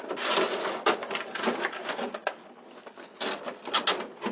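Clear plastic packaging tray crinkling and crackling as it is handled, a run of sharp crackles and rustles.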